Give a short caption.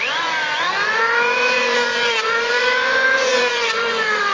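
Handheld electric wood planer whining as it is run along a wooden plank.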